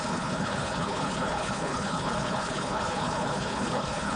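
Steady whooshing hiss with a low hum from a running fan, unchanging throughout.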